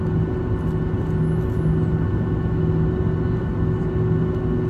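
Cabin noise of a Boeing 737-700 taxiing: a steady low rumble with the steady hum of its CFM56-7B engines at idle.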